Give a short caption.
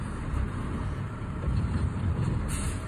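Garbage truck's engine running as it pulls away.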